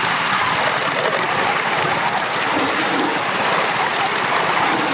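5-inch gauge live steam model of an LMS Black Five 4-6-0 running along a raised track, heard close by as a steady rushing noise of its running and its wheels on the rails.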